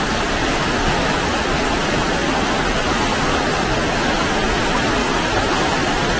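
Fast-flowing floodwater rushing over a shallow, rocky creek bed: a steady, even rush of water.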